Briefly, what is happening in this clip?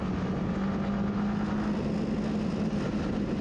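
Yamaha R15M motorcycle's single-cylinder engine running on the move, with heavy wind and road noise.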